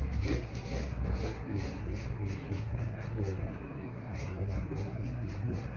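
Posca paint marker scratching over brown kraft paper in short, quick hatching strokes, about three a second, over a low steady hum.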